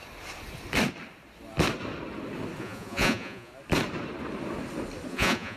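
Aerial fireworks firing shot after shot that burst into gold stars: six sharp bangs at uneven gaps of about half a second to a second and a half.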